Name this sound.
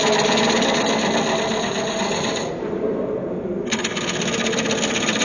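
wood lathe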